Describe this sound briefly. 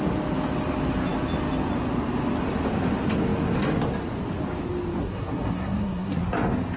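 Diesel engine of earthmoving machinery running steadily.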